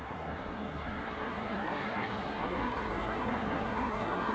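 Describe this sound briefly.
Jet engine noise of an Airbus A320 rolling out on the runway after landing, a steady rushing sound.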